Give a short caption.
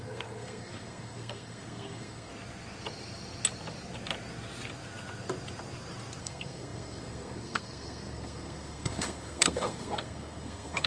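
Irregular small clicks and taps of the plastic cap and diaphragm being handled and fitted onto the Yamaha FZ v3's rear brake fluid reservoir, over a low steady hum.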